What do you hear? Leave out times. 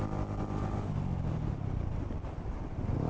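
Sport motorcycle engine heard from the rider's seat while riding.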